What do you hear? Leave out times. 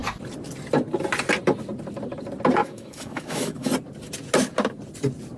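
Irregular knocks and clunks of bottles, tubs and jars being picked up and set down as a wooden shelf is cleared.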